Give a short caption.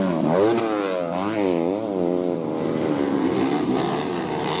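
Several modified underbone (bebek) racing motorcycles revving hard, their engine notes rising and falling and overlapping as they accelerate and shift through the gears.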